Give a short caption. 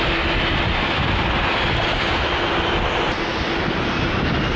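Jet airliner engines on an airfield.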